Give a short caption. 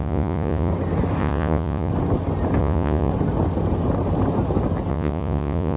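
Honda Gold Wing touring motorcycle running steadily at cruising speed, its engine a constant low drone under heavy wind noise buffeting the microphone, with scattered sharp wind pops.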